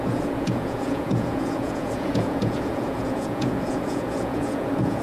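A pen writing on a board: faint scratches and light taps as words are written out, over a steady low room hum.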